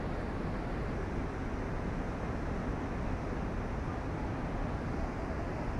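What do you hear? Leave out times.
Steady rushing of the Iguazu Falls waterfall, a dense even wash of falling water.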